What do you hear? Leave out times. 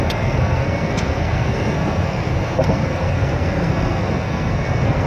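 Steady road and engine noise heard inside a moving car's cabin, mostly a low rumble, with a few faint ticks.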